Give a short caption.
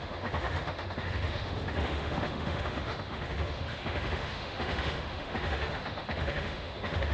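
Covered hopper cars of a long grain train rolling past at speed: a steady rumble with a fast, even clickety-clack of wheels over the rail joints.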